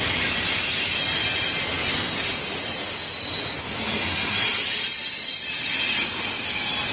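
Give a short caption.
Norfolk Southern double-stack intermodal freight train rolling past, its cars making a steady rumble. High-pitched wheel squeal comes and goes throughout.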